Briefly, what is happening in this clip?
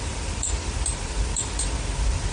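Computer mouse clicking, about ten faint single clicks scattered at uneven intervals over a low hum.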